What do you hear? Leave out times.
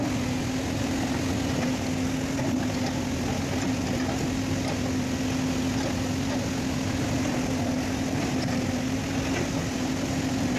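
JCB 3DX backhoe loader's diesel engine running at a steady pitch while the backhoe digs into landslide rubble, with knocks and clatter of rocks against the bucket now and then.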